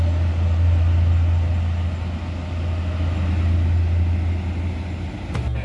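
A train at the station running with a steady, loud low drone that breaks off about a second before the end.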